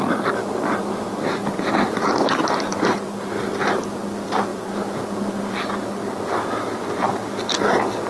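Footsteps crunching in crusted snow, irregular, about one or two a second, the sharpest crunch a little under two and a half seconds in, over a faint steady hum.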